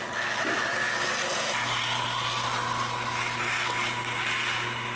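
The Hack Pack Domino robot's two electric drive motors whirring steadily as it drives and steers to avoid obstacles. The whirr gets louder a little under two seconds in.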